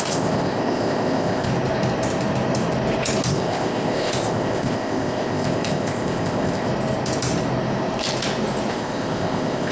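HP laptop keyboard being tapped: a few scattered, separate key clicks over a steady background hum.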